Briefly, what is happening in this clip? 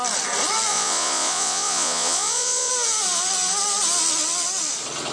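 Air die grinder with a cut-off wheel cutting rusted wheel-arch sheet metal.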